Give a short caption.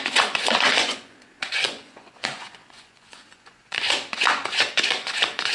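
A deck of tarot cards being shuffled by hand, the card edges clicking rapidly.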